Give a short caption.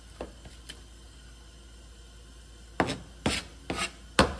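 Chef's knife slicing garlic cloves on a cutting board, each cut ending in a sharp knock of the blade on the board.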